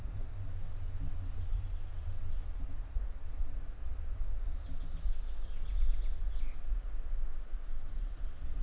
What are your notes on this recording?
Combined recording of omnis and geophone on the ground. The Devil's Pit is the deepest pit in Lithuania: it is funnel-shaped and is about 40 metres deep. The regular circular upper pit diameter is 200 metres. The peat layer at the bottom of the Pit is about 10 metres tall bringing the total depth of the Pit to about 50 metres. The origing is unknown: tectonic or meteoritic.